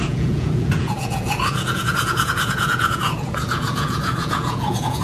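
Teeth being brushed with a toothbrush: a steady buzzing tone from about a second in, dipping in pitch now and then as the brush moves in the mouth.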